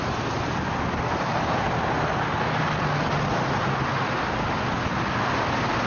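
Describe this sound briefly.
Road traffic passing on the boulevard beside the bike path: car engines and tyres swelling and fading as vehicles go by, with a low rumble of wind on the bike-mounted action camera's microphone.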